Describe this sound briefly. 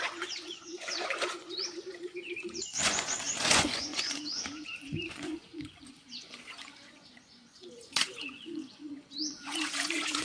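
Small birds chirping in quick repeated trills, with bursts of water splashing a few times as fish are handled in a basin of water.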